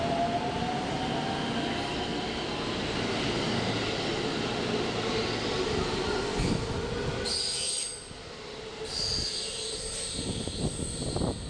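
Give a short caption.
JR West 223 series electric multiple unit moving along the platform, with motor whine faintly rising in pitch over dense wheel-on-rail noise.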